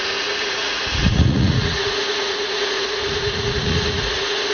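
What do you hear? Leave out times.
DeWalt cordless drill spinning a vacuum-brazed diamond core bit as it grinds a hole into marble tile: a steady motor whine under a continuous gritty hiss, with a few brief low rumbles as the bit bites.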